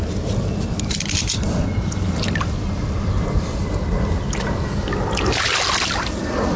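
Water sloshing and splashing at the side of a fishing boat, with scattered small splashes over a steady low rumble, and a louder splash about five and a half seconds in.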